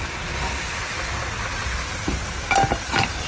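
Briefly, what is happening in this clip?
Sauce sizzling in a metal pan around a cooked lobster and Dungeness crab, with a wooden spoon stirring and knocking against the pan a few times.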